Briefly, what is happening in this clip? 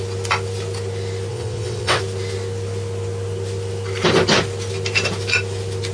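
Steel vise parts and socket-head cap screws being handled and set down by hand.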